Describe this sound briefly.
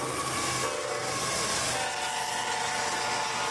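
CSX freight locomotive's air horn blowing as it passes.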